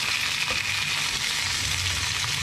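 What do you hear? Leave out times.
Fish pieces sizzling steadily as they shallow-fry in a little oil in a frying pan. A few light knocks of wooden chopsticks against the pan come as the pieces are turned.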